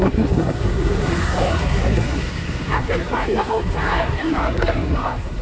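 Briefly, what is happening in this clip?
Wind buffeting the microphone over street traffic, with a voice talking indistinctly.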